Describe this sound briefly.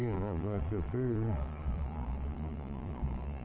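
Insects chirping in a night-time chorus over a steady low rumble.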